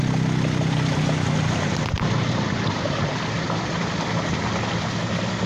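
Water of a small stone-lined stream rushing and splashing steadily. A low engine hum fades out over the first second or so, and two or three sharp clicks come about two seconds in.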